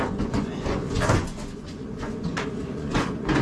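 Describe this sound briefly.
A lightweight mobile home bathtub being wrenched loose and tipped up on end: scraping and creaking with a string of sharp knocks and cracks as it shifts and bumps against the floor and walls.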